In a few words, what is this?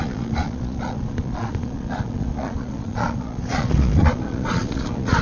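dog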